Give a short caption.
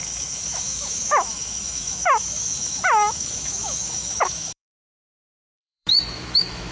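Frog calls from two recordings. First, several loud whistled notes, each falling steeply in pitch, over a steady high insect drone.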